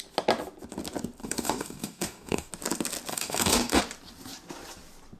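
Packing tape ripping away from a large corrugated cardboard box as its top flaps are pulled open: a run of crackling tears that is loudest about three and a half seconds in, then softer cardboard rustling.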